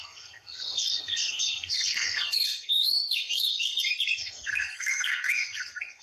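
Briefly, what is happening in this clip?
Several caged songbirds singing and chirping together, a dense overlapping chorus of quick, repeated warbling phrases.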